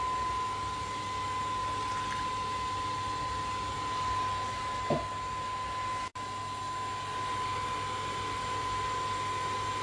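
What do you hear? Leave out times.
Steady mechanical drone with a constant high whine, unbroken across several cuts.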